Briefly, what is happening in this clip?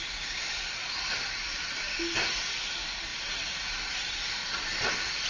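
Electric 4WD short course RC trucks racing on a dirt track, with a steady high-pitched hiss and whine from their motors and tyres that rises and falls as they accelerate.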